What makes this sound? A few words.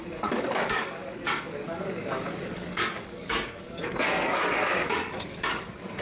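metal tools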